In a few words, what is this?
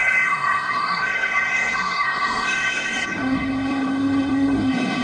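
fire truck siren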